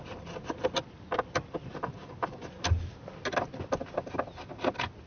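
Irregular small clicks and ticks of a screwdriver backing Phillips screws out of a Jeep Cherokee XJ's plastic lower dash control panel.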